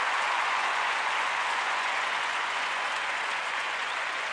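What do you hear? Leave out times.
Crowd applause.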